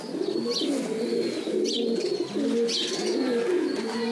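Domestic pigeons cooing continuously, several overlapping rolling coos, with a few short high chirps above them.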